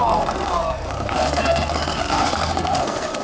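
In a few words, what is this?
skateboard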